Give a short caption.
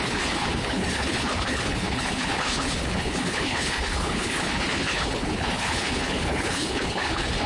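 Regional diesel railcar running at speed, heard from on board: a steady rumble of the moving train with the regular clickety-clack of wheels over rail joints.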